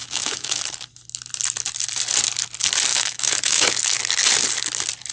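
Foil snack wrapper crinkling as it is opened by hand, a dense run of crackles with a brief lull about half a second in.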